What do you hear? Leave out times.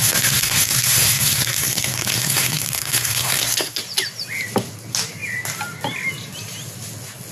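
A straw fire burning, a steady rush full of sharp crackles and pops.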